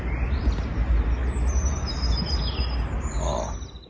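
Outdoor ambience: small birds chirping in short high calls over a steady low rumble and hiss, which cut off abruptly just before the end.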